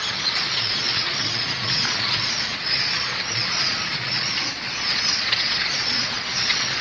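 Hundreds of newly hatched quail chicks peeping together in a hatcher tray: a dense, continuous chorus of high chirps.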